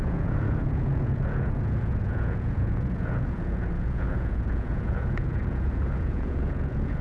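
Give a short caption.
Loud, steady low rumble of road traffic beside a roadside walkway, with wind buffeting the microphone.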